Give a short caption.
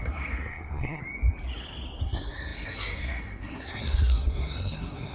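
Woodland birdsong: several birds calling and singing.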